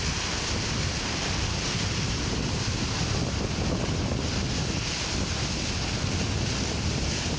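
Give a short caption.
Wind buffeting the microphone over the rush of water along the bow of a sailing schooner under way.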